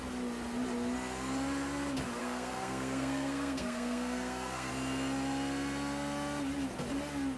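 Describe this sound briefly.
BMW E30 M3's four-cylinder engine, heard from inside the rally car's cabin, running near its rev limit at full throttle.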